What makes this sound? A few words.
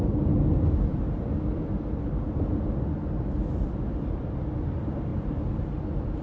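car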